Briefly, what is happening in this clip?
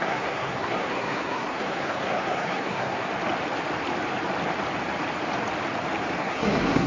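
Small rocky brook rushing steadily over stones and a little cascade.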